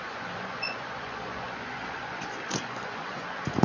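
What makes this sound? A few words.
multimeter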